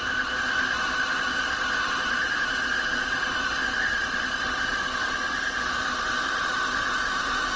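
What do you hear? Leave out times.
American Pacemaker engine lathe turning a gearbox shaft.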